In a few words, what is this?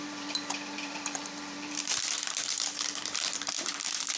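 plastic bag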